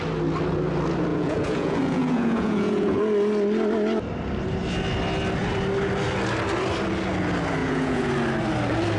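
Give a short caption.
Racing engines at speed: the Mercedes-AMG GT3's V8 passing, its note rising and falling through gear changes.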